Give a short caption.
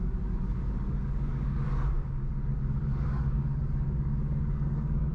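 Cabin sound of a 1999 BMW 316i E46 under way: its four-cylinder petrol engine runs steadily with road rumble, broken by a few short knocks.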